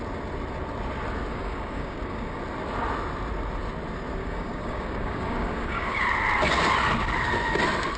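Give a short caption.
Steady engine and road rumble heard from inside a moving car, picked up by a dashcam.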